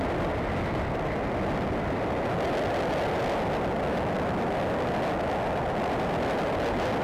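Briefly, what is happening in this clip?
Motorcycle riding steadily along a road: a loud, unbroken rush of wind on the microphone mixed with engine and road noise.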